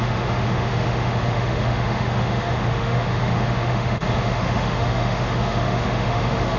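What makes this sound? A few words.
machine noise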